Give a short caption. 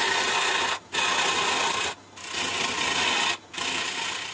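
Wood lathe turning a large jackfruit-wood blank, the hand tool cutting into the spinning wood with a continuous scraping, rasping noise and a steady hum underneath.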